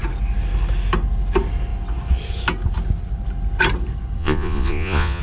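Metal brake parts scraping and knocking as a stuck brake component is worked loose by hand: irregular clunks, about seven in all, over a rubbing, grinding scrape.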